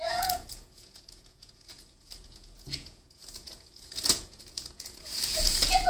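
Clear plastic bag crinkling as it is handled and a paper manual is slid out of it: scattered rustles, a sharp crackle about four seconds in, and louder crinkling near the end.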